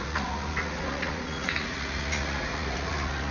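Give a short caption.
Rotary milking parlour machinery running: a steady low hum with irregular metallic clicks and clanks from the platform's steel fittings and milking equipment.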